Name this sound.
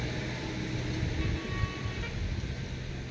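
vehicle engine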